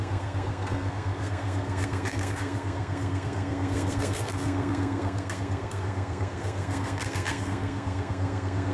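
Kitchen knife blade scraping along the skin of a raw whole fish, scaling it, in short scratchy strokes at irregular intervals over a steady low hum.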